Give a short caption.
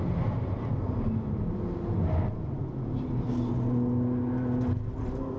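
Turbocharged four-cylinder engine of a tuned Ford Focus RS, heard from inside the cabin on track.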